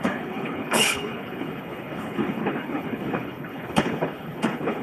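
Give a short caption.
Train of vintage passenger coaches rolling slowly out of a station.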